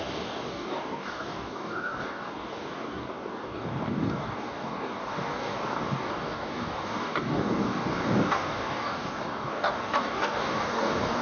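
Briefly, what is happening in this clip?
Road traffic driving over a level crossing.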